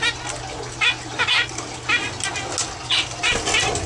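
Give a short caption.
Zebra finches chirping and calling.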